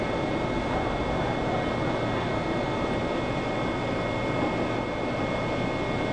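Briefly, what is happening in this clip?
Inside a 7000-series Metro railcar running into a station and slowing: steady rumble of wheels and propulsion with a faint steady high whine over it.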